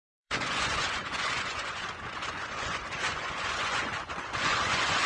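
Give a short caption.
Silence.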